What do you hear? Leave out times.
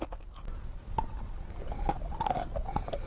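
A person biting and chewing pressed chalk: a dense run of crisp crunches and grinding.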